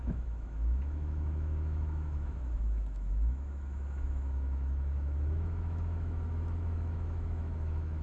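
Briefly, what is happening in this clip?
Vehicle engine running at low speed with a heavy low rumble.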